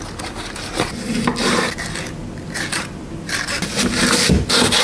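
Kitchen knife slicing through a peeled onion on a wooden cutting board, with louder rasping strokes near the end; earlier, softer rustles of lettuce leaves being laid on bread.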